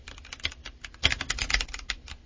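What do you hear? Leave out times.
Steady fast typing on a stock Redragon K641 Pro Shaco, an aluminium-cased 65% mechanical keyboard with Redragon Red linear switches and double-shot PBT keycaps: a dense, unbroken stream of keystroke clacks.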